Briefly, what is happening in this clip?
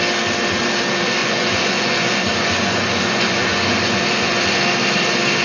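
CNC milling machine running a cut: a steady whine from the spindle over a constant rushing hiss, unchanging throughout.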